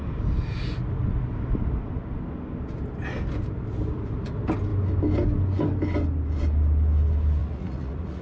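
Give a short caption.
Rubber air spring bag rubbing, scraping and knocking against the steel axle mount as it is worked by hand into place, with scattered clicks and a few louder knocks over a steady low rumble.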